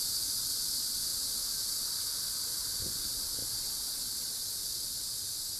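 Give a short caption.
Steady high hiss of a high-pressure sewer-jetting hose and nozzle working inside a drain pipe.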